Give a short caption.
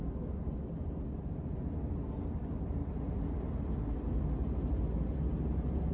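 Rear-mounted six-cylinder diesel engine of a 1998 Volvo B10BLE city bus, heard from the rear seats inside the cabin while the bus drives.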